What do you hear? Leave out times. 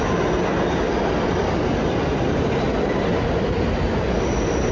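New York City Subway R211T train pulling into an underground station.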